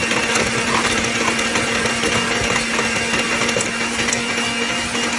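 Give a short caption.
Electric mixer running steadily, its beaters churning cream cheese and butter in a stainless steel bowl while making icing, with a steady motor hum.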